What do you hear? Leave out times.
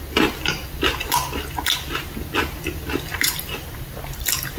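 A person chewing a bite of baked frozen pizza.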